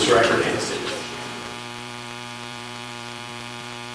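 A voice that trails off in the first second, leaving a faint, steady electrical mains hum on the courtroom audio feed.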